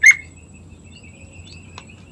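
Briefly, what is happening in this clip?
Yellow-vented bulbul (trucukan) calling.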